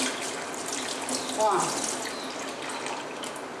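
Kitchen tap running, its stream splashing over a bunch of fresh coriander being rinsed by hand in a stainless steel sink.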